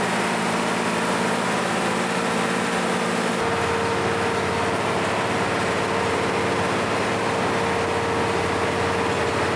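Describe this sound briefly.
Ford 390 FE V8 stroked to 445 cubic inches, carbureted, idling steadily on an engine dyno with no load applied.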